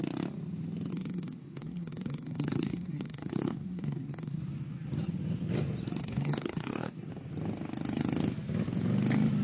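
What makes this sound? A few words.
ATV engine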